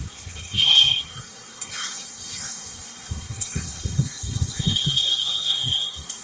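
Steel spatula stirring and scraping potatoes and pointed gourd in oil in a metal kadai, with light sizzling, a couple of brief high metallic squeaks and a run of irregular knocks against the pan from about three and a half seconds in. This is the frying of the vegetables with freshly added salt and turmeric.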